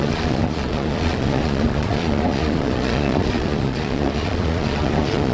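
Storm wind and heavy seas heard from aboard a ship, a dense steady rushing noise with a steady low hum underneath.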